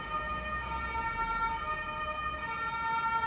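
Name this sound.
siren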